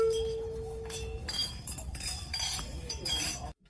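Hanging metal decorative bells knocked together: one rings with a single steady tone that fades after about a second and a half, followed by a run of short metallic clinks. The sound cuts off suddenly near the end.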